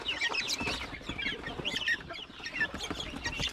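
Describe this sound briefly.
A crowded flock of young guinea fowl calling at once: many overlapping short, high chirping calls that go on without a break.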